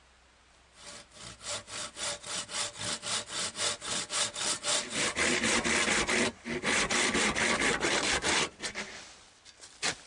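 Hand saw cutting through a wooden pole in steady back-and-forth strokes, about three or four a second. The strokes get louder about halfway, break off briefly, resume, then stop; a single sharp click follows near the end.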